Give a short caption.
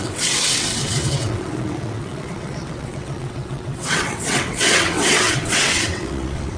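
The engine of a modified racing lawn mower being cranked over in short rasping bursts.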